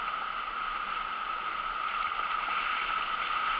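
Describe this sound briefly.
Whitewater rapid rushing steadily around a kayak running through it.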